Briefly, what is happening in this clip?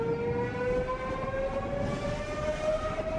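Siemens Velaro high-speed electric train (Eurostar e320) pulling away, its traction motors whining and rising steadily in pitch as it accelerates, over a rumble from the running gear.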